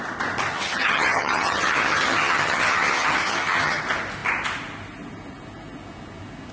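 Audience applauding: many hands clapping, swelling at first and dying away about four and a half seconds in.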